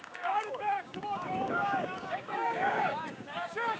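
Several voices shouting and calling out over one another, from players and people on the sideline of a lacrosse game.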